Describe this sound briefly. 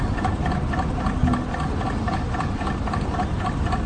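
STARPOWER QX6 mini hot-air Stirling engine running on its spirit-burner flame, freshly oiled: a fast, even mechanical ticking from its pistons, linkage and flywheel.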